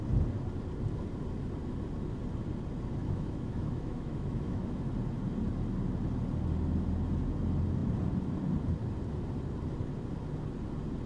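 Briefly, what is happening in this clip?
Onboard running sound of a KC-UA460HSN one-step city bus with Fuji Heavy Industries 7E body: a steady diesel rumble with road noise.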